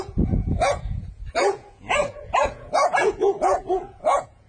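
Dog barking repeatedly, about a dozen short barks, coming faster in the middle.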